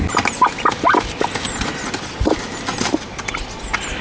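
A scatter of short, irregular taps and clicks, thickest in the first second and a half, with a few more spaced out after.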